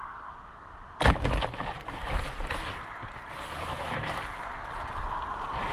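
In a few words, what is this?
tree branches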